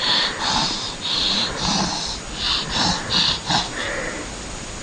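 Sleeping shih tzu puppies breathing noisily in their sleep, with short hissing breaths about two or three a second.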